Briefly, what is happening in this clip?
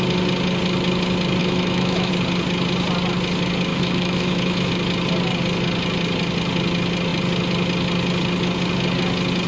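Scania OmniCity bus engine idling steadily, heard from inside the passenger saloon as an even, unchanging hum.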